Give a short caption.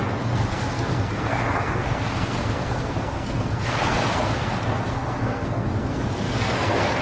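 Low, steady drone of the Queen of Burnaby ferry's diesel engines as it gets under way, under gusty wind on the microphone and the wash of choppy water.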